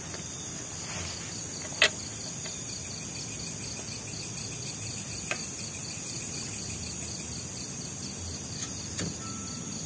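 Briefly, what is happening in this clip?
Night insect chorus: crickets chirping steadily in a continuous high-pitched drone with a fast pulsing trill beneath it. Scattered light clicks and knocks of camping cookware being handled.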